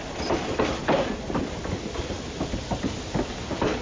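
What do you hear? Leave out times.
Passenger cars of a steam excursion train rolling past and into a tunnel, their wheels clicking and clacking over the rail joints above a steady hiss.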